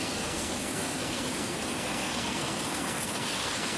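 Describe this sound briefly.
Intermodal freight cars, double-stack container cars and trailer flatcars, rolling past at speed. Their steel wheels on the rails make a steady, loud rumble with faint high squealing tones over it.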